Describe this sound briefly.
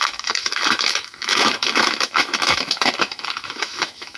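Foil wrapper of a Donruss football trading-card pack being torn open by hand and crinkling.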